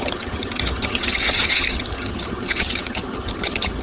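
Crinkly feet of a plush fox toy crackling and crunching in quick, irregular bursts as they are worked.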